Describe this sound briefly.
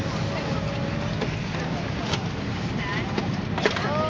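Airliner cabin during boarding: a steady low hum of the cabin air system under the chatter of passengers' voices, with a few short knocks.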